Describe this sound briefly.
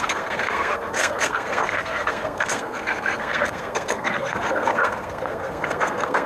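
Sponge scrubbing a bicycle wheel's tyre and rim: a continuous run of rubbing strokes with a few sharp clicks.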